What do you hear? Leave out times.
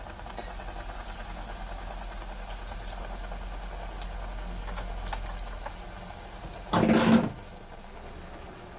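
Battered food deep-frying in a pot of hot oil near 180 °C: a steady sizzle and bubbling with small crackles.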